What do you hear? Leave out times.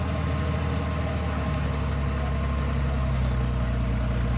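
A large red cab tractor's engine running steadily at low revs as it creeps forward.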